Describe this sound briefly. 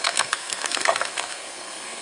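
Screwdriver turning the screws of a two-sided metal hose clamp on a hose-end fitting.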